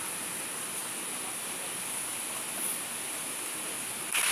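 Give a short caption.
A person jumping off a cliff and hitting the water of a deep pool.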